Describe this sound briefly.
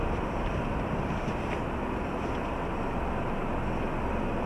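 Steady low rumble and hiss inside the cabin of a stopped car, its engine idling.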